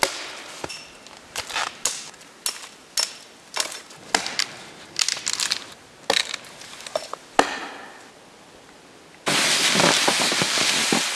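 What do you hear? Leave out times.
Hatchet chopping a dead fallen log.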